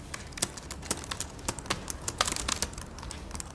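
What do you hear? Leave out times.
Typing on a computer keyboard.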